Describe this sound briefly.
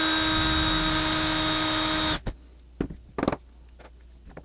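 Cordless drill boring a hole through a plastic spring clamp, the motor started and stopped in several runs.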